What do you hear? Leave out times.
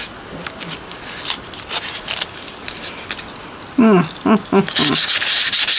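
Sandpaper being rubbed by hand over filler on a doll's head.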